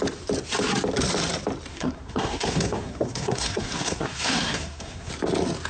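Shovels scraping and dumping wet concrete into a wooden countertop form, an irregular run of scrapes and knocks several times a second.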